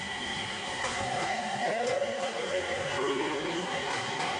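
Aoimori Railway 701 series electric train running past. Its wheels click sharply over rail joints about six times, and steady high tones at several pitches sound one after another near the middle.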